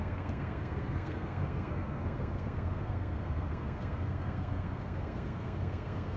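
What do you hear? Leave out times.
Tugboat diesel engine running with a steady low rumble and hum, with no change through the stretch.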